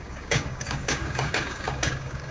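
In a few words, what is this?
clicks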